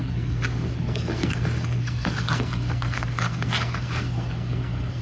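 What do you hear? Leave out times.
Four-week-old puppies moving about in their pen: scattered small scratches and clicks at an uneven pace, over a steady low hum.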